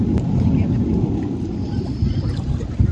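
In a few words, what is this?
wind noise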